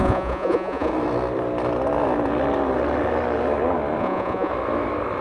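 Enduro motorcycle engine revving up and down again and again as it climbs a steep hillside, its pitch rising and falling about every half second.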